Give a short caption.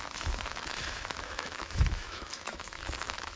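Rain falling on an umbrella canopy close overhead: a steady hiss with many small taps.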